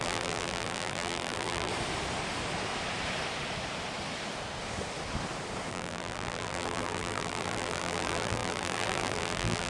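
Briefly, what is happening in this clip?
Atlantic surf breaking on a sandy beach: a continuous wash of waves that swells and eases as each set comes in. Wind knocks on the microphone now and then.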